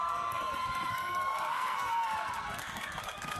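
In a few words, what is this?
crowd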